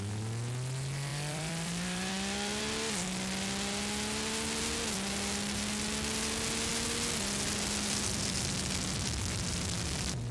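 Yamaha Tracer 900 GT's three-cylinder engine, through an Akrapovic exhaust, pulling away from a stop and accelerating. Engine pitch climbs and drops back at each of three upshifts, about three, five and seven seconds in, while wind rush over the rider grows with speed.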